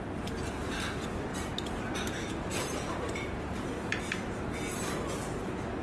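Steady kitchen background noise, with metal spoons clinking twice in quick succession a little past three and a half seconds in as eggplant purée is shaped into quenelles between two spoons.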